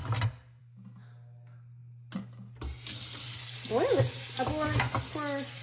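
A kitchen tap runs into a steel pot of frozen chicken tenders in a stainless steel sink, filling it for boiling. The water starts about two and a half seconds in, after a few knocks as the frozen pieces are handled in the pot. Several short rising and falling whines sound over the running water.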